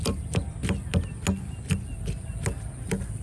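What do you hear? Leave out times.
A knife chopping food on a wooden board.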